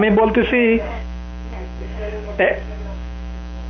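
Steady mains hum, with a caller's voice over a telephone line, thin and cut off in the treble, during the first second and one brief sound about two and a half seconds in.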